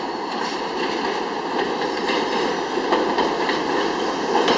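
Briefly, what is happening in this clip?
R62A subway train pulling into a station.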